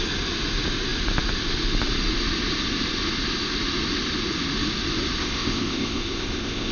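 Steady rush of a large waterfall heard close to where it falls, with its spray reaching the microphone.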